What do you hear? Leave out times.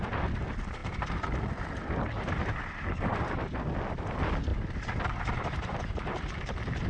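Steady wind buffeting the microphone of a camera carried on a moving e-bike, with frequent short knocks and rattles throughout.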